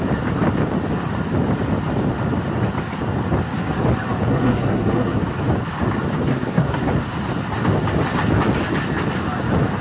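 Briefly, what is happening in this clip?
Passenger train coach running along the line, heard at its open window.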